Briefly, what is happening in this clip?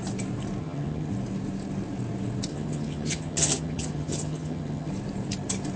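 Eating sounds at close range: scattered small crisp clicks and crackles from fingers picking apart crispy fried tilapia on aluminium foil and from chewing it.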